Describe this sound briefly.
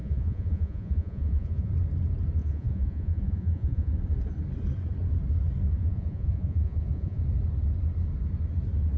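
Low, steady rumble of a car driving along a street, heard from inside the car.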